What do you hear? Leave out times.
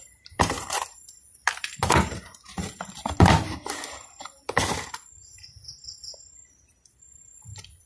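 Scattered clicks and knocks from handling a small plastic bottle and its nozzle cap.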